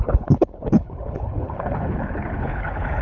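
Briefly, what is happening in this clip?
Steady, muffled water noise recorded underwater through an action camera's waterproof housing.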